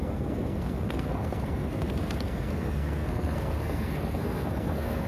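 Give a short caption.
Steady low wind rumble on the microphone of a moving vehicle, mixed with engine and road noise from traffic passing close by.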